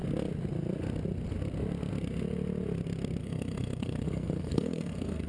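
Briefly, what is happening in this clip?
Dirt bike engine revving up and down continuously under hard riding on a motocross course. Several sharp knocks and some clatter come from the bike hitting bumps, all picked up by a helmet-mounted camera.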